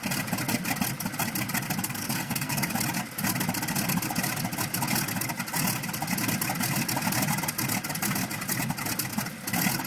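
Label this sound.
aircraft engine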